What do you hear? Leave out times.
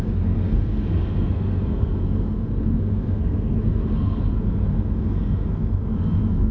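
Steady low rumble of a car driving, heard from inside the vehicle: engine and road noise.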